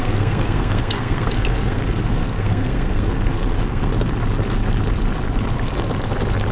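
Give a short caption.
Onions sautéing in a pan: a steady sizzle with small crackles and spits, even in level throughout.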